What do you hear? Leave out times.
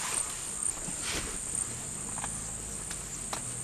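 Insects trilling steadily at a high pitch.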